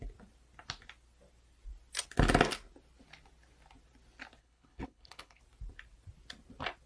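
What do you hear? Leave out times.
Plastic LEGO-style bricks being handled and pressed together on a baseplate: irregular sharp clicks and snaps, with a few louder clusters of rattling clicks.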